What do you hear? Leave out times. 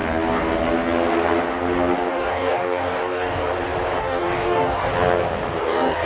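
Formation of single-engine propeller aircraft passing overhead.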